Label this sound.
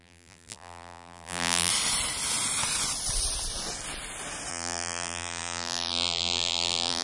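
smoke fountain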